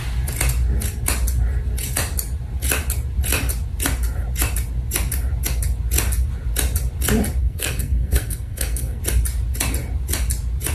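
Curved chunking shears (Zolitta) snipping repeatedly through a dog's coat, about three snips a second, as the hair at the back of the head is blended into the body.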